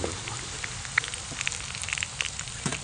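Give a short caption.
Breaded chicken nuggets frying in hot oil in a shallow pan: a steady sizzle with many small crackling pops as the oil bubbles around them.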